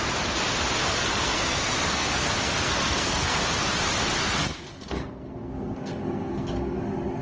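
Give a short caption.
Steady drone of a power vacuum truck pulling air through sheet-metal ductwork, with the whip ends of an air-charged dislodger ticking and slapping against the metal.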